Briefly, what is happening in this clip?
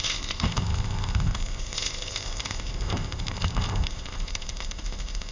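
ATV and side-by-side engines running at low speed on a dirt trail, with scattered knocks and rattles.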